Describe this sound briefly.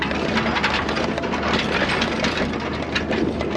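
Skid steer engine running steadily as the machine drives, with constant irregular rattling and clanking from the machine and the bale carrier hitched to its front.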